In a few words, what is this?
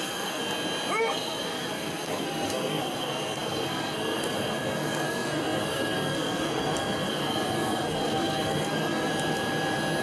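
engine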